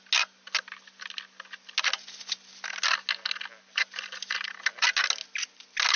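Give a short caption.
Irregular clinks, taps and knocks of small metal parts and tools being handled on a workbench while a cotter pin is fitted to a tractor oil pump.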